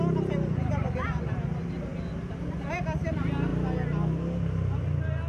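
A motor vehicle's engine running close by, a steady low drone, with people's voices talking over it.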